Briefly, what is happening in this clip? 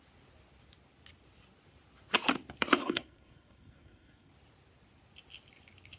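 Several short bursts of plastic handling and small beads and sequins being tipped onto a tray of slime, with quiet gaps between.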